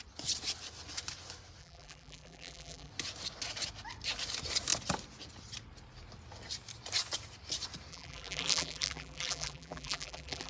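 Golden retriever puppies' claws scratching and scrabbling on a cardboard box as they climb out over its edge, with the cardboard rustling. Irregular scratchy clicks and rasps.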